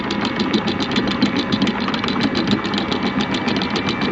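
Electric anchor windlass hauling in the chain, a rapid, even clatter of about ten clicks a second with a faint steady motor whine, as the anchor is being raised.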